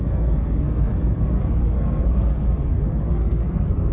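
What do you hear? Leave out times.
Inside a moving vehicle's cabin: a steady low engine and road rumble.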